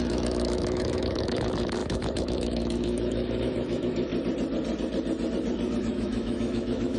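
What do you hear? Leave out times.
Honda CBR1000RR's inline-four engine on a cold start.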